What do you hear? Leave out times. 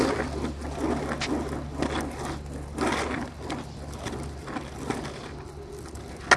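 Skateboard on rough concrete during freestyle flatground tricks: wheels rolling and scraping.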